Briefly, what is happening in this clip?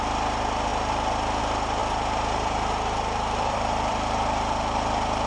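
Clarke FG5100ES petrol generator engine running steadily at a constant speed, now starting and running after its carburettor was repaired.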